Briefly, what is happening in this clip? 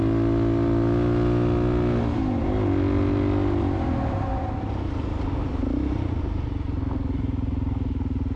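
400 cc single-cylinder dual-sport motorcycle engine under way, heard from the bike itself.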